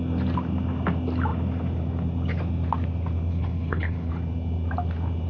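Small splashes and water droplets plinking in an ice-fishing hole as a fish thrashes at the surface around a jig, with a sharp click about two and a half seconds in, over a steady low hum.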